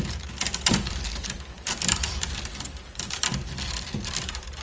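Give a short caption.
Peeled wicker rods being woven into a basket wall: irregular clicks and taps as the stiff rods knock and rub against one another, over a low steady hum.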